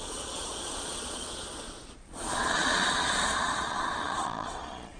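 A woman breathing slowly and audibly: a soft breath of about two seconds, a short pause, then a louder breath of about two and a half seconds.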